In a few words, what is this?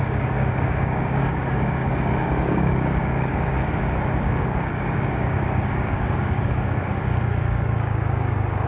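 motorcycle engine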